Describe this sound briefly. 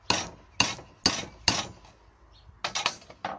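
A dozen or so sharp, irregular metal knocks as a freshly welded steel flat-bar and round-bar bracket is struck to straighten it; the weld heat has warped it into a slight bend.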